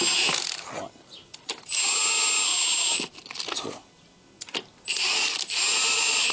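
Cordless impact wrench running lug nuts down onto a truck's wheel studs, snugging them up but not torquing them. It runs in three bursts of about a second or more each, with short blips between.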